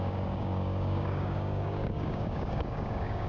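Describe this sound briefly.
Motorbike engine running under wind noise on the microphone while riding.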